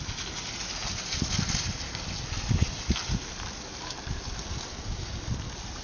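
Small Fiat hatchback driving slowly over a cobblestone street toward the microphone, its tyres making a steady noisy rumble with irregular low bumps, a little louder about one and a half seconds in.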